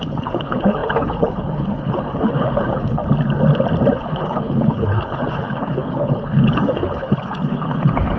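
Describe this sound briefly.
Water sloshing and gurgling against an underwater action camera, with irregular crackles and pops.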